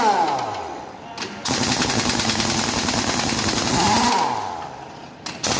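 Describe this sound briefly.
Pneumatic impact wrench hammering on the wheel nuts of a truck's rear wheel, in three long runs. After the first two runs the trigger is let go and the motor's whine falls away as it spins down.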